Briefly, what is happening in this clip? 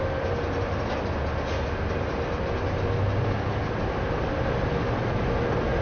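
NJ Transit passenger train running past over the crossing, its wheels rolling on the rail with a few sharp clicks.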